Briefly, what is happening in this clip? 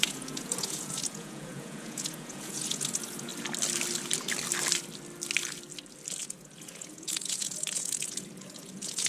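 Hose water spraying and splashing onto rubber boots. The hiss of the spray comes and goes in irregular surges as the jet is moved over the boots.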